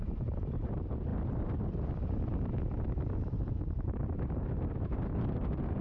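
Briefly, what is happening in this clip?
Strong wind buffeting the microphone: a loud, steady, rumbling rush with constant gusty crackle.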